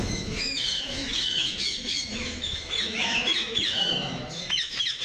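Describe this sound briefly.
A flock of aviary parakeets squawking and screeching, many short shrill calls overlapping without a break.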